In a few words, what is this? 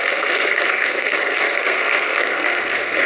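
audience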